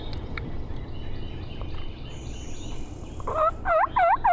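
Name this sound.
wild turkey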